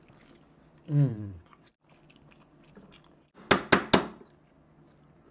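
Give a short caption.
Hand-eating at a table of steel plates.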